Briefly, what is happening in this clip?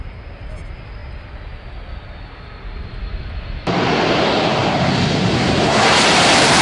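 Military jet noise in abruptly cut clips.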